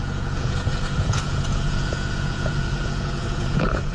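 Diving boat's engine running steadily, with a few sharp knocks near the end.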